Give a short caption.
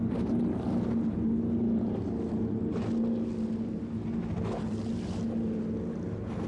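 Powerboat engines running at speed: a steady, loud drone whose pitch sinks slowly.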